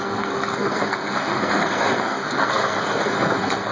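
Masonry wall of a building breaking apart under a demolition excavator's bucket: a continuous crackling rumble of bricks and rubble falling.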